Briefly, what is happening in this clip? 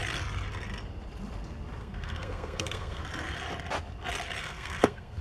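Hot Wheels Forward Force die-cast toy car pushed back and forth across a wooden table.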